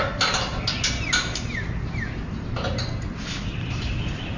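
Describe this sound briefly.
Small birds chirping in short, scattered calls, a few of them quick falling notes, over a low steady background hum.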